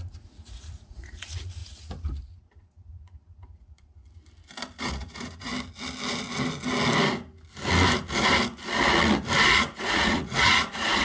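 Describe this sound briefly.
Hand saw cutting across a wooden board with quick, even back-and-forth strokes.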